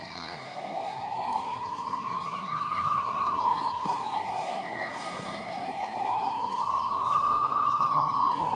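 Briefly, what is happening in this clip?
A wailing siren.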